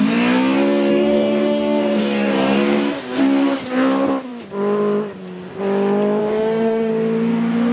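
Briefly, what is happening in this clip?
Rally car engines at high revs through a corner in two separate passes.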